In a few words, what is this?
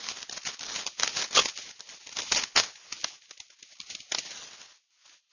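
envelope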